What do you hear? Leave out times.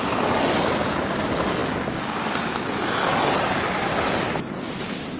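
Skis sliding over snow with a rushing hiss, mixed with wind.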